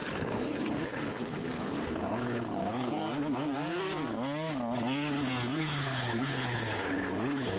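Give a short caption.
KTM SX150 two-stroke single-cylinder motocross engine, heard from on the bike while it is ridden on track. The revs climb and drop over and over.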